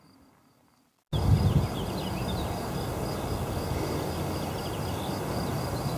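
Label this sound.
insects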